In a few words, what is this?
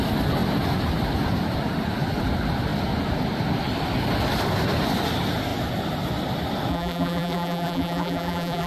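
surf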